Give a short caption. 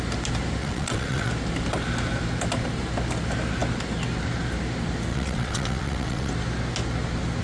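Scattered small metal clicks and scrapes as the screws and old latch of a camper's entry door are worked loose with a screwdriver, over a steady low hum.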